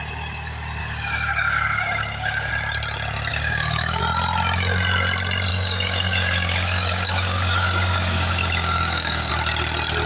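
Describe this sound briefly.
Case IH JX50T tractor's diesel engine running steadily under load while pulling a rotary tiller through the soil.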